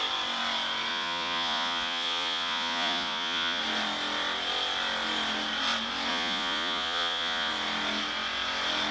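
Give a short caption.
Makita angle-grinder polisher spinning an orange buff loaded with brown rouge against aluminium diamond plate: a high, steady motor whine over the scuffing of the buff on the metal.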